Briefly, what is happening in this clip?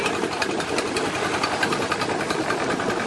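Engine of a wooden long-tail boat running steadily under way at speed.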